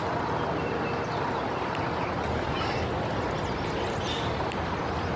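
Steady background noise with a few faint, short high chirps and a couple of sharp clicks.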